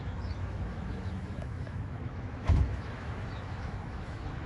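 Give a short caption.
Steady low running noise of a Carrier Gemini commercial air-conditioning condensing unit.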